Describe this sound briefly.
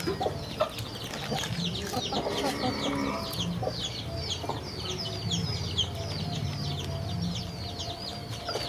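Birds chirping.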